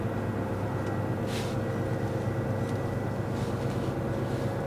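Scania truck driving, heard from inside the cab: a steady low engine and drivetrain hum. A brief faint hiss comes about one and a half seconds in.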